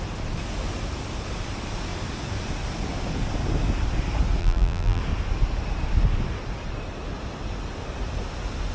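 Steady rush of a 35-metre waterfall and the stream below it. Wind rumbles on the microphone around the middle.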